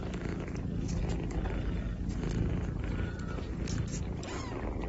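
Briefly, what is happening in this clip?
British longhair cats purring steadily while kittens suckle at their mother. A couple of brief high squeaks falling in pitch cut through.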